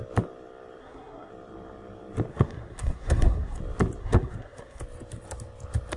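Computer keyboard keystrokes as code is typed: a single keystroke about half a second in, then an irregular run of key clicks from about two and a half seconds to near the end. A steady low hum runs underneath.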